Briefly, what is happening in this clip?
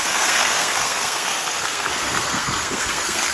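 Steady rushing noise of wind on the microphone, mixed with the hiss of cross-country skis gliding along a groomed track. Now and then a low gust buffets the microphone.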